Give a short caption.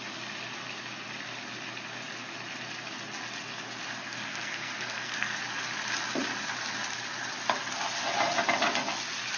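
Red sauce and garlic sizzling in oil in a nonstick frying pan, stirred with a spoon that scrapes the pan.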